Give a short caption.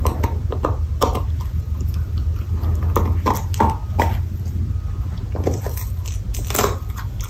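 A dog crunching and gnawing on a rawhide bone, with irregular sharp cracks and clicks of chewing throughout.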